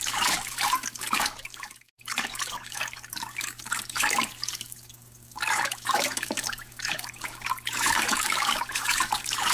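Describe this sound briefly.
Aquarium water splashing and trickling, as from a filter outflow or air bubbles breaking the surface, over a steady low pump hum.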